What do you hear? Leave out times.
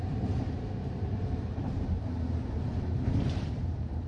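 Interior of a Mercedes-Benz Citaro O530 diesel bus with a 6-speed ZF Ecomat automatic gearbox, under way: a steady engine and drivetrain drone that rises and falls with speed, with a few sharp knocks from the body.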